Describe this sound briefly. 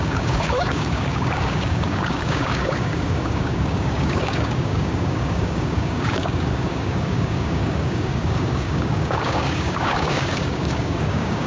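Stream water running steadily.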